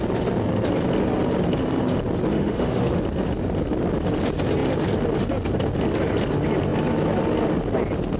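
Rally car engine running hard, heard from inside the cabin, with many sharp ticks and clatters of snow and grit striking the car on a snowy gravel road.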